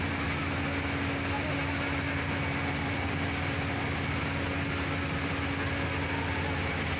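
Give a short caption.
Steady engine din with a constant hum, from fire-engine pumps running to feed the water jets, with a crowd murmuring.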